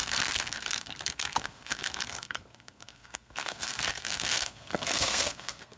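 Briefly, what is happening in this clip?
Clear plastic shrink-wrap on a 12x12 scrapbook paper pad crinkling as it is torn open and peeled off.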